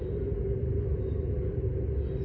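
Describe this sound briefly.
Steady low rumble with a constant hum, and faint high chirps now and then.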